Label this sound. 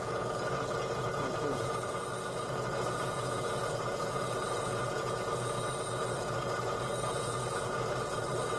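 bench grinder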